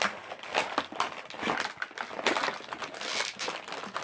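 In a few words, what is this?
packaging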